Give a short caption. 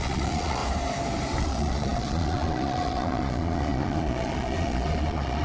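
Wind buffeting the microphone over open water, with a faint wavering engine whine from the Hurricane SS 218 deck boat's outboard running at speed in the distance.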